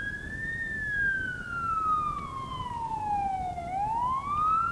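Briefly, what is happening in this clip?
Wailing siren on a Mitsubishi Pajero with a roof light bar.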